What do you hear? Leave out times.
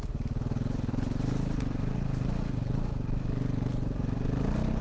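Off-road motorcycle engine under constantly changing throttle, its pitch rising and falling as it climbs over rough, overgrown ground and dropping off briefly a few times.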